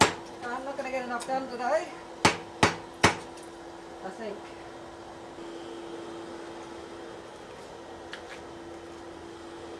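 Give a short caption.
Hand hammer blows on red-hot wrought iron: a quick run of strikes on the anvil.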